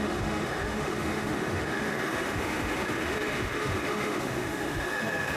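Countertop blender motor running steadily, blending a liquid salad dressing, with a constant whine. The sound gets slightly softer about four seconds in.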